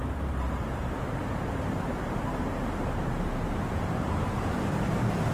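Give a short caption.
Road traffic going by: a steady rush of engines and tyres.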